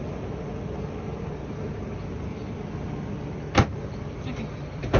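The travel trailer's air conditioner running steadily on low fan, with two sharp knocks about a second and a half apart near the end.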